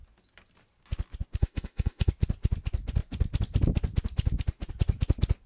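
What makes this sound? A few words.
plastic whip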